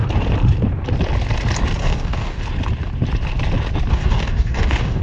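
NS Fuzz downhill mountain bike descending a dirt trail at speed: knobby tyres rumbling and crackling over dirt, roots and loose debris, and the bike clattering over the bumps, with wind rushing over the microphone.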